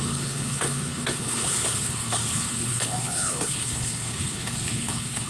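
A small motor running with a steady low drone, with a few light clicks and knocks over it.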